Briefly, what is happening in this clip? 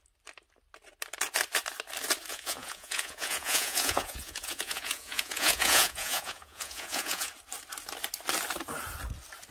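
A padded paper mailer being slit open with a small folding knife and pulled apart.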